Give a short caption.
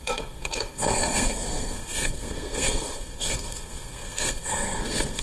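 Hex driver working the burr bolts of a Pharos hand coffee grinder as they are tightened.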